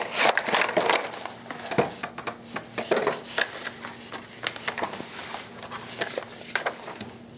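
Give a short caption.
Unboxing handling noise: a cardboard box opened and its paper inserts, booklets and plastic bags rustling and crinkling, with scattered taps and knocks as items are set down on a wooden tabletop. A faint steady hum runs underneath.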